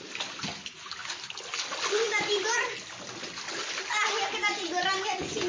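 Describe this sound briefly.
Young children splashing and kicking in a shallow paddling pool, water sloshing, with their high voices calling out now and then.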